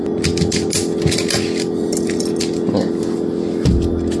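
Scattered clicks and knocks as a spool of 3D-printer filament is handled and turned, the loudest near the end, over a steady low hum.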